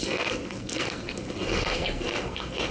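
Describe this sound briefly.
Close-up sounds of fried chicken being bitten and chewed: several short, sharp crunches of the fried batter, scattered among quieter chewing.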